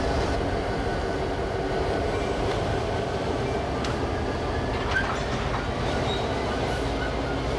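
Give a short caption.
Freight train with CSX diesel locomotives moving at low speed: a steady rumble of engines and rolling railcars, with faint wheel squeal and a few sharp metallic clanks.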